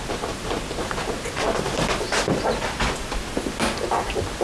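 Newborn red standard poodle puppies suckling at their mother: irregular little wet clicks and smacks, with one sharper click about four seconds in.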